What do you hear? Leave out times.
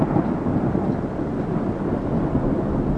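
Rolling thunder.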